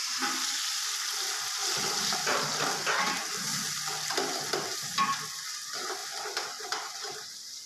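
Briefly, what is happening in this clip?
Onions fried golden brown, sizzling in hot oil in a steel pot, with the clatter and scrape of a metal spoon stirring them.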